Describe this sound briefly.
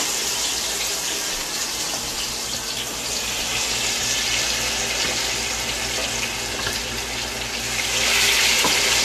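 Bangamary fish deep-frying in hot oil in a pot: a steady loud sizzle with fine crackling.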